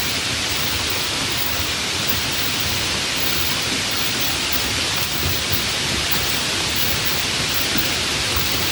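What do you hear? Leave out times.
Steady light rain: an even hiss of falling drops.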